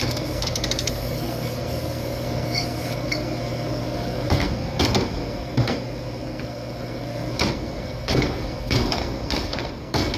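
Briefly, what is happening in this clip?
Ratcheting clicks of a hand chain puller being worked to pull out a car's crumpled rear body panel, over a steady engine-like drone.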